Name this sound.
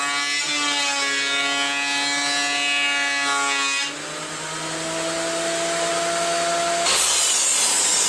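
thickness planer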